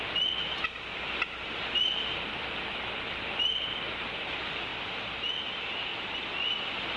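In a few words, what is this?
animal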